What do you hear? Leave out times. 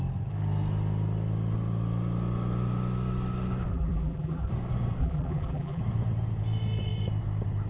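Motorcycle engine running steadily as the bike rides along, its note changing a few times as the rider changes speed.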